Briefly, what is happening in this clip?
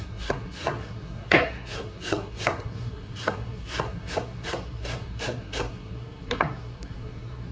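Chef's knife chopping fresh coriander on a wooden cutting board.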